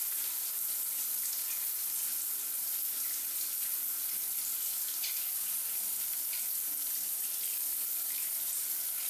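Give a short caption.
Steady rain falling as an even, unbroken hiss of water.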